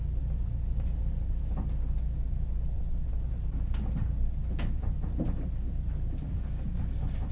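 Steady low rumble of a car ferry's engines and hull, heard inside a passenger cabin, with scattered light clicks and knocks from the cabin fittings as the ship moves through high waves.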